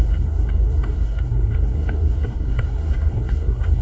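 A car's indicator ticking evenly, about three clicks a second, over the car's steady low rumble.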